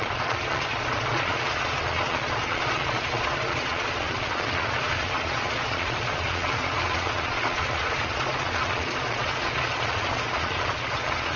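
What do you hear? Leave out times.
Karaage chicken pieces deep-frying in a pan of hot oil: a steady, dense sizzle of many fine crackles.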